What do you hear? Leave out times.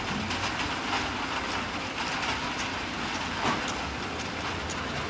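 Diesel engines of SANY excavators running with a steady hum.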